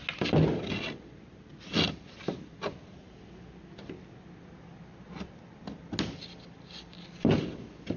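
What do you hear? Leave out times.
Hand woodworking on a wooden canoe hull: scattered wooden knocks and clacks as a thin replacement plank is handled, held against the hull and laid down on it.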